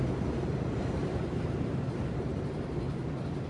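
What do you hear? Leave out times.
Subway train running on the rails.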